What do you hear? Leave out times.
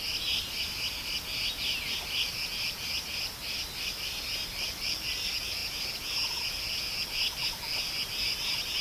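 A chorus of insects chirring without a break: a steady high-pitched buzz with a faster, rapidly pulsing layer just beneath it.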